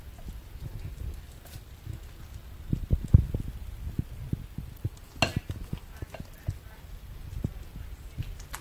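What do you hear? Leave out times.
Metal spoon scooping cottage pie out of a ceramic baking dish and onto a plate.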